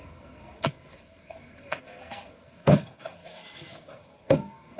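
Knife chopping beef on a wooden board: four sharp chops at uneven intervals, the last two about half a second apart.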